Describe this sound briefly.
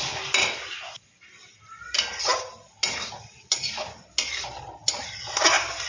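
Metal spatula scraping and clanking against a steel kadhai, stirring tomato pieces through a thick masala in quick irregular strokes, with a couple of brief pauses.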